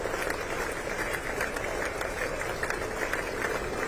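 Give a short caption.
Steady applause from a large crowd of lawmakers in a big hall, many hands clapping at once, with a murmur of overlapping voices beneath it.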